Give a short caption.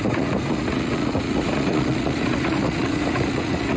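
Engine of a farm utility vehicle running steadily as it drives across rough pasture.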